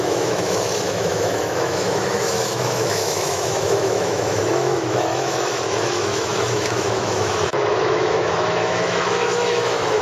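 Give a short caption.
A pack of winged 305 sprint cars racing on a dirt oval, their small-block V8 engines running hard in a continuous loud drone. The engine pitch rises and falls as cars come past.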